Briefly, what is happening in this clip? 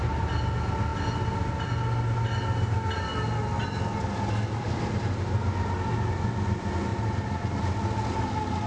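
A BNSF freight train passing at close range.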